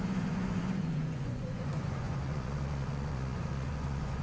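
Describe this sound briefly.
Bus engine drone heard from inside the cab at a steady cruising speed, over the noise of tyres on a wet road.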